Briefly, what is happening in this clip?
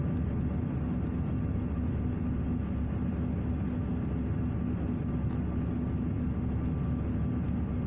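Airliner cabin noise heard from a window seat over the wing on landing approach: the engines and rushing airflow make a loud, steady roar with a low hum.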